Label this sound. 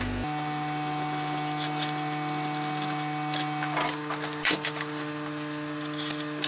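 hot air station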